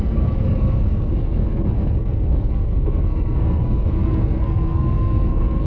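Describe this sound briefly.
Caterham 620R's supercharged 2.0-litre four-cylinder running hard at speed, heard through heavy wind rumble in the open cockpit.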